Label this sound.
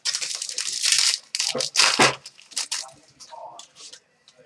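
pack wrapper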